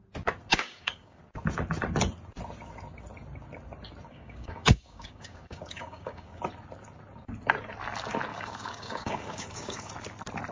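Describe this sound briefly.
A glass liquor bottle is handled, with a few sharp clicks and knocks.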